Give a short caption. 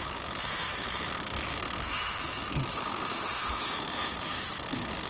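Fishing reel's drag buzzing as a hooked sturgeon runs and strips line off the reel.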